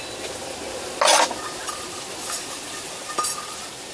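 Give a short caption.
Old metal frying pans knocking and clanking together as they are lifted from a stack.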